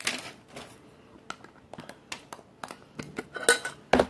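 Light clicks, taps and brief rustles from handling a clear plastic candy tub with a metal lid while the lid is worked at, growing busier near the end with a sharp knock about four seconds in.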